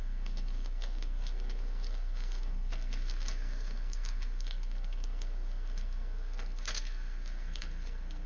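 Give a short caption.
Scattered light clicks and ticks over a steady low electrical hum.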